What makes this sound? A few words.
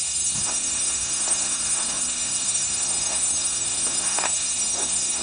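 puppy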